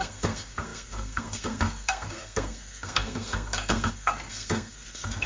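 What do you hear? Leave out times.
A black cooking spoon stirring a mushroom and bamboo-shoot curry in a stainless steel stockpot, with frequent irregular clinks and scrapes against the pot's sides.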